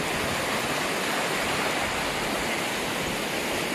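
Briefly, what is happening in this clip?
Floodwater rushing through a swollen river in spate: a steady, even wash of churning white water.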